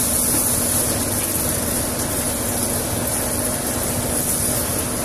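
Plastic bottle granulator running steadily: an even mechanical noise with a constant low hum and no separate knocks or bangs.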